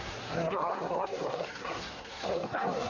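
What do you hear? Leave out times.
Grey wolves fighting, two females contesting pack dominance.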